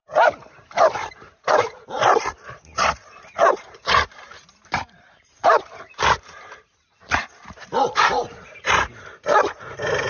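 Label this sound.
dog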